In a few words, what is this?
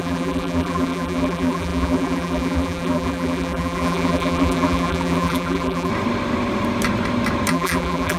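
kitchen appliance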